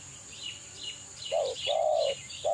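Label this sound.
dove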